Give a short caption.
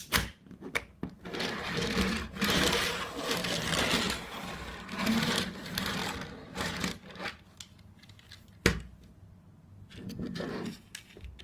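Hasbro Transformers Robots in Disguise Bumblebee plastic toy being handled and folded from robot into car: plastic parts rubbing and sliding, with a few sharp snaps as pieces click into place.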